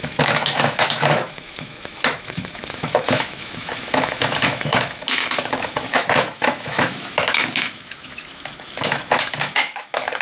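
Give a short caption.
A dog working a plastic Nina Ottosson treat puzzle with its nose and paws: irregular clicking and clattering of the plastic covers and bone-shaped plugs as they are shoved and knocked out onto a wooden floor.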